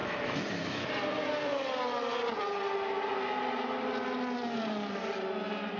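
A racing car's engine running past, its note falling slowly over a few seconds.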